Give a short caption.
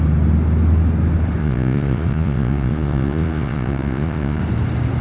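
Distant jet engine noise of an Airbus A320neo's CFM LEAP-1A turbofans as the airliner climbs away: a steady low rumble.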